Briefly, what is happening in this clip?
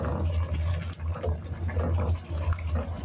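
Pork rib stew with Chinese yam and black fungus simmering in a wok, its thick sauce bubbling as a silicone spatula stirs and turns the pieces against the pan, over a steady low hum.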